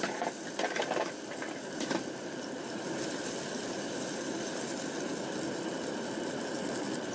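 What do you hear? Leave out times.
Peach mango hand pies deep-frying in hot oil with a steady sizzle.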